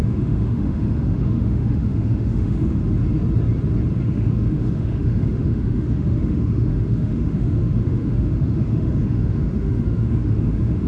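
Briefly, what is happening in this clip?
Steady cabin rumble of a Boeing 737-900 on approach: engine and airflow noise heard from a window seat over the wing, even and unchanging, with a faint steady hum above it.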